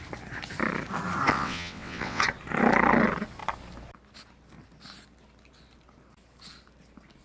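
Long-haired chihuahua growling in two short rough bursts, about half a second in and again around two and a half seconds in, while guarding a treat. Small clicks of chewing come between the bursts.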